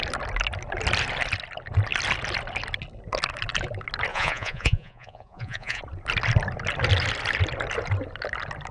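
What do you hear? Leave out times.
Underwater sound heard through a GoPro: a low, muffled rumble of river water.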